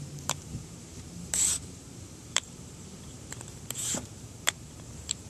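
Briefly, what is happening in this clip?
Handling noise: four short scuffs and scattered light clicks spread through, as sidewalk chalk sticks and the phone are moved about over concrete.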